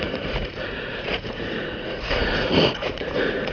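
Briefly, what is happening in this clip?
Footsteps crunching and rustling through dry fallen leaves.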